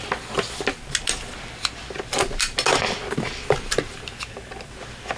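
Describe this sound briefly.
Plastic shrink wrap being picked at, torn and crumpled off a sealed trading-card box, in scattered crinkles and sharp crackles.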